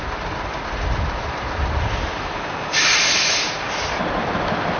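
Double-decker bus diesel engine rumbling at low revs, then about three seconds in a sudden loud hiss of compressed air lasting under a second, with a shorter puff about a second later, typical of a bus's air brakes or air system venting.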